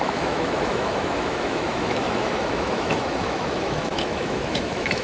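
Shallow Virgin River water flowing over rocks, a steady rush, with a few faint clicks in the second half.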